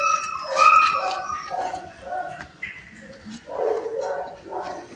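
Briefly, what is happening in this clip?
Dogs barking and whining in animal shelter kennels.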